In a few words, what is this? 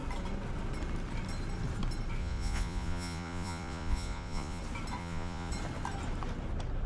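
car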